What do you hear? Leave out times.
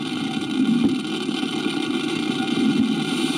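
Truck-mounted fireworks display firing off a continuous barrage of crackling and popping.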